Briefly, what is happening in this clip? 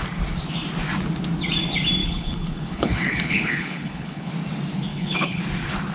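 Outdoor ambience: scattered songbird chirps over a steady low background hum, with a few faint clicks from handling.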